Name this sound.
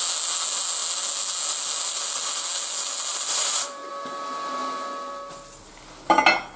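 welding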